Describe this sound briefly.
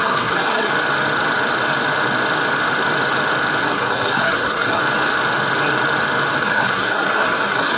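Steady cockpit noise of a twin-turbofan Cessna Citation business jet in flight on approach: engine noise and rushing airflow with a constant high whine, unchanging throughout.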